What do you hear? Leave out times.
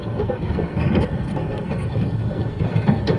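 Dump truck's diesel engine running as the truck drives off along a dirt road, with rapid clattering from the truck, the whole sound fading as it moves away.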